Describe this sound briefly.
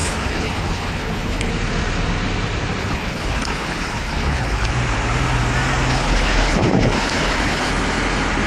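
Motor vehicle engine running steadily with road noise, its pitch drifting slightly.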